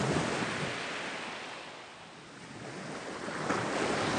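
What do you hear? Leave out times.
Sea waves breaking and washing in: four slow swells of surf, each weaker than the last.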